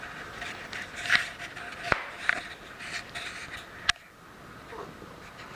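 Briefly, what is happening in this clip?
Eight-day-old kittens nursing on their mother and shuffling in soft bedding.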